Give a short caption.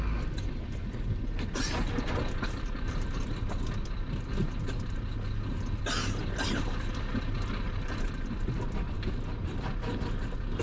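Cab interior of a Chenglong 375 truck on the move: the diesel engine runs steadily.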